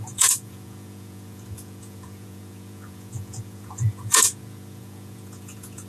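Typing on a computer keyboard: scattered light keystrokes, with two much louder, sharp key strikes about half a second in and again a little past four seconds, over a faint steady hum.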